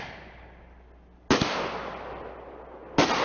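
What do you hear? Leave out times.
Consumer 1.4G artillery shells firing and bursting.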